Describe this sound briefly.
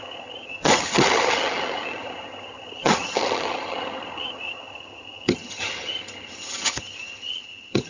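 FAE Scorpion Sting fireworks cake firing single shots of snakes and strobes.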